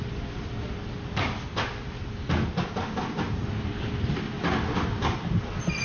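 Irregular sharp knocks and clacks of food-prep work, a knife and utensils striking cutting boards and a steel counter, over a steady background hum. A short high beep comes near the end.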